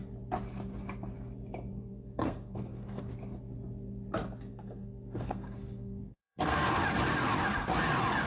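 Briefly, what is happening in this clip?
Food processor chopping cauliflower florets into rice-sized bits.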